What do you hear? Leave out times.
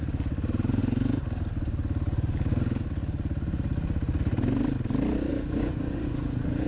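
KTM EXC enduro dirt bike engine under way on a trail, its note rising and falling as the throttle is opened and closed.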